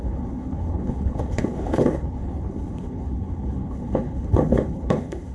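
A metal spoon knocking and scraping against a ceramic coffee cup as thick whipped cream is spooned in: a handful of short, light clicks, several close together in the second half, over a low steady hum.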